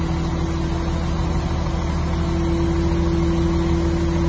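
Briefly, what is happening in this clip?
Mobile crane's diesel engine running steadily while holding a heavy test load on the hook.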